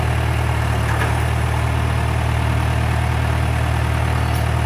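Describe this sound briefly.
John Deere farm tractor engine running steadily at idle, a constant low drone with no change in speed.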